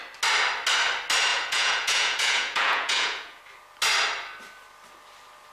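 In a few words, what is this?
hammer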